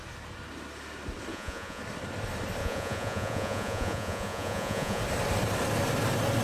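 Fendt 936 Vario tractor pulling a loaded triple-axle Joskin Drakkar silage trailer on a paved road: a steady engine and tyre rumble with some knocks, growing louder over the second half as the rig drives up close.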